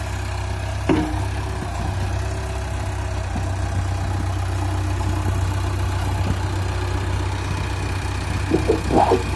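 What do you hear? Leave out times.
JCB backhoe loader's diesel engine running steadily.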